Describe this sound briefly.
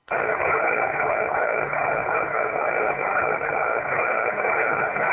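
Suspected jamming interference on the 40-metre amateur band, heard through an HF transceiver's speaker.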